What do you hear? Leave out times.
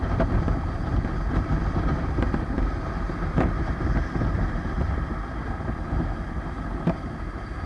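Motorcycle riding at highway speed, heard from the rider's own bike: the engine runs steadily under a heavy low rumble of wind and road noise, with a few brief knocks.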